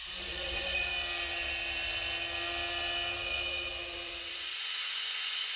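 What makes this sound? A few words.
angle grinder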